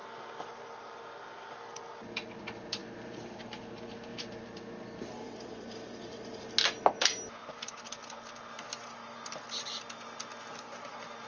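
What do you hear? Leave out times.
Steady low room hum with scattered clicks and knocks: a metal hex key turning bolts into a pinewood changing-table frame.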